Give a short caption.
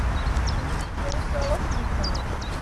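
Small birds chirping, short high chirps repeated many times over a steady low rumble on the microphone.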